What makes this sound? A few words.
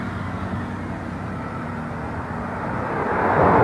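truck engine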